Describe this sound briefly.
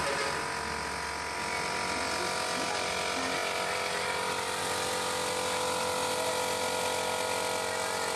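A steady machine drone with constant whining tones that hold the same pitch throughout.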